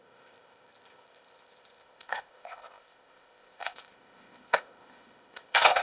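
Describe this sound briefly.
Handling noise from fitting an air fitting into a pneumatic air nibbler: a string of separate clicks and knocks of metal parts and tools against a wooden desk.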